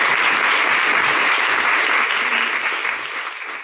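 Audience applauding, dense steady clapping that tapers off near the end.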